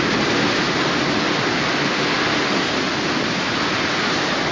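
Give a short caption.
Heavy thunderstorm rain pouring down, an even steady hiss.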